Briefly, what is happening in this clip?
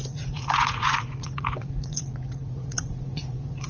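Hot chips being crunched and chewed close to the microphone.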